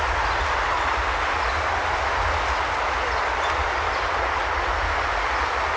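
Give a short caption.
Steady noise of riding a bicycle through city streets: a low, fluttering rumble of wind on the microphone over a continuous haze of road and traffic noise.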